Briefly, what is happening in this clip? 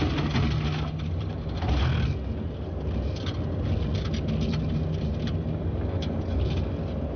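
Compact track loader's diesel engine running hard while its brush cutter shreds brush and small trees, with wood cracking and splintering throughout.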